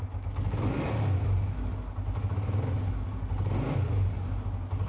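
Honda CG125's air-cooled single-cylinder pushrod four-stroke engine idling, swelling briefly twice, about a second in and near four seconds. It has freshly replaced push rods and runs smoothly, with no push-rod noise.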